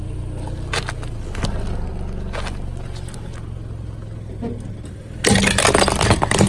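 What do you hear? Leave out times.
A car tyre rolls slowly over one object after another and crushes them: crunchy puffed snacks, a jackfruit and hard plastic toys, heard as dense crunching and cracking over a steady low engine hum. The crushing comes in three loud spells.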